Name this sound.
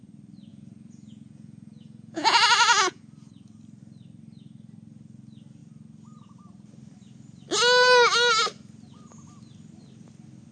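goat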